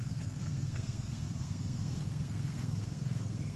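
An engine running steadily, a low, even hum with no change in speed.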